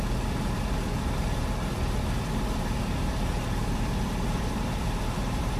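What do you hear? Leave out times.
Semi truck's diesel engine idling: a steady low rumble that holds unchanged while the truck stands still on the scale.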